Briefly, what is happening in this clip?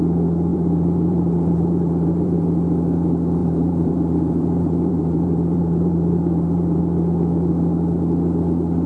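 Pratt & Whitney PW150A turboprop and six-bladed propeller of a De Havilland Canada Dash 8 Q400, heard from a cabin seat beside the engine in flight: a loud, steady drone with a strong low hum over a dense rumble, unchanging throughout.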